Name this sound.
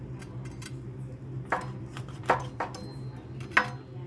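pork crackling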